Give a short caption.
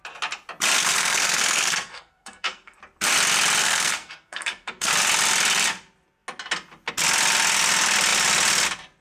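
Pneumatic impact wrench hammering the U-bolt nuts of a leaf spring tight to spec.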